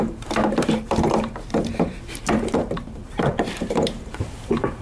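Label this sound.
pocket watch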